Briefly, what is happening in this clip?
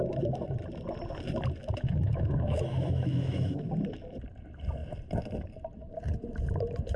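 Scuba regulator breathing heard underwater: loud bursts of the diver's exhaled bubbles, rumbling and gurgling, with short hisses between them.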